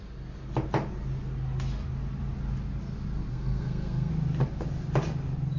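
Hand-massage sounds on the head and neck: a few sharp cracks and slaps, a pair about a second in and three more near the end, over a steady low hum.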